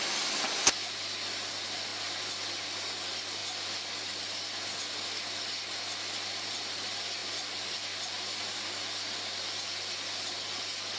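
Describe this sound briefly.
Small rotary bottle unscrambler running, sorting plastic bottles out of its hopper bowl into a chute: a steady mechanical whir and hiss over a low hum.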